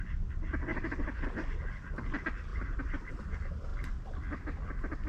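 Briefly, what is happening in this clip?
Waterfowl calling in a rapid, irregular run of short calls, over a steady low rumble.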